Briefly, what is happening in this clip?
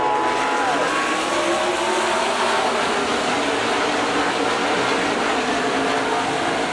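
A field of NASCAR Sprint Cup stock cars with pushrod V8 engines accelerating down the front straight on a restart, the engines overlapping into one loud, steady noise.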